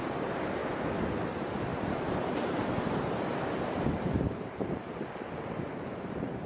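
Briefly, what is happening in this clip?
Ocean surf breaking and washing up a sandy beach: a steady rush of waves.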